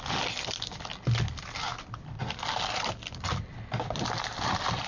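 Foil-wrapped trading card packs crinkling and rustling as they are pulled out of a cardboard card box, with scattered clicks and taps and one sharper knock about a second in.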